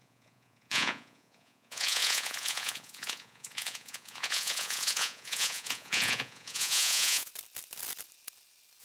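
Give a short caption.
Moroccan tea being made in a hammered stainless-steel teapot: a spoon and the hinged lid clink and knock against the metal pot, and water is poured in several times.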